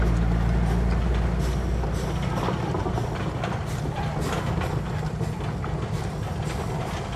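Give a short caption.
Small narrow-gauge sugar-mill steam locomotive working slowly along field track, with irregular clanks and knocks of running gear and wagons.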